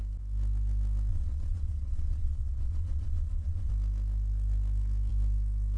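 Steady low electrical hum with a few evenly spaced overtones, unchanging.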